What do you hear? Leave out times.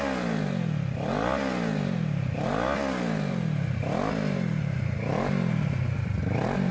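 Kawasaki ER-6f 649 cc parallel-twin engine revved again and again through an MTC stainless de-cat system and performance silencer.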